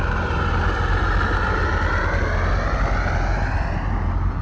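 Kawasaki Jet Ski running at speed: a steady engine and jet-pump whine whose pitch rises and falls a little, over a low rumble.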